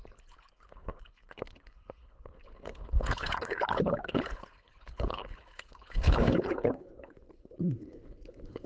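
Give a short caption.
Water heard underwater.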